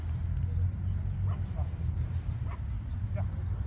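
A dog barking: several short, separate barks at irregular intervals, over a steady low rumble.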